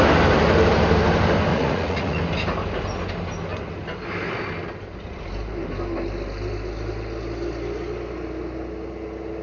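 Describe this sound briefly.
Heavy tipper trucks driving past close by with their engines running.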